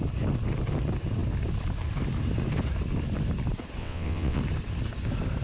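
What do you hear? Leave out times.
Mountain bike rolling down a dirt forest trail: steady wind buffeting on the bike-mounted camera's microphone over the tyres' rumble and the bike's rattling over bumps.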